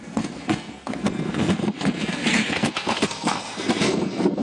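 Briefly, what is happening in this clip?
Audi 80 Avant Quattro pulling away on a snowy road.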